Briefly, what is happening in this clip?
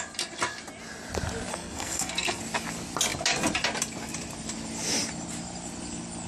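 Metal clinking and rattling.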